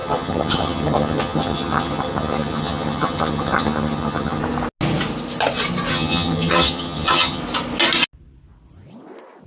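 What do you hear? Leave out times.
Kitchen clatter over a steady hum.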